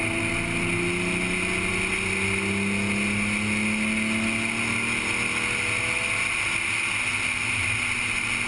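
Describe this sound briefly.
BMW's engine pulling hard around a racetrack, its pitch rising and falling through the gears, under a steady, loud rush of wind on an exterior-mounted camera.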